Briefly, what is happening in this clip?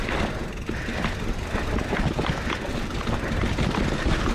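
Scott Spark 950 full-suspension mountain bike rolling down a rocky dirt trail: its knobby Maxxis Dissector tyres running over dirt and loose rock, with the bike rattling and knocking over the bumps.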